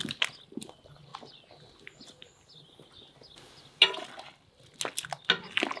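Whole peeled potatoes tipped from a glass bowl splash into a cast-iron cauldron of boiling broth, with a cluster of sharp splashes and plops at the start and more about three and a half and four and a half seconds in. Faint bird chirps run behind.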